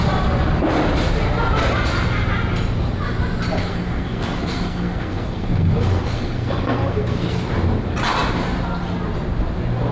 員林電影城, Yuanlin City - Walking in the mall
Walking in the mall, In the alley
Changhua County, Taiwan, 18 March